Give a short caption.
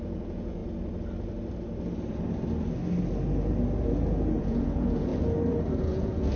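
Optare Solo M950 single-deck bus heard from inside the saloon.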